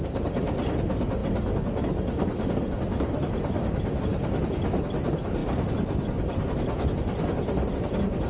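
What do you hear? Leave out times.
Narrow-gauge steam train running, heard from beside a carriage window: a steady rumble of the coach on the rails, with wind buffeting the microphone.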